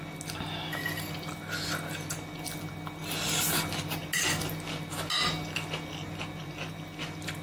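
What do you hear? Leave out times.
Close-up eating of noodle curry.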